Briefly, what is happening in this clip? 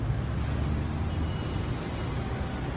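Boeing 777-200ER's twin GE90 turbofans passing overhead in a departure climb.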